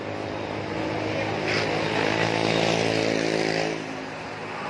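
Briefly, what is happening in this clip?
Road traffic: several vehicles pass one after another, each engine sound swelling and fading.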